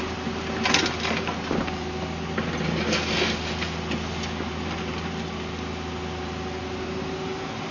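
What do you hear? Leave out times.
Cat 305.5E2 mini excavator's diesel engine running steadily, with repeated bursts of clatter and crashing as broken asphalt slabs are scooped up and dropped into a steel dump truck body.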